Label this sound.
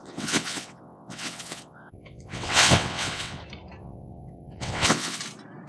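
trampoline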